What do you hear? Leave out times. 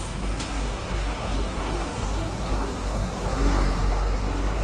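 Heavy dump truck's diesel engine running.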